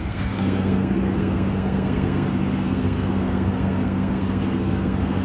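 A boat engine running with a steady low hum, which sets in about half a second in.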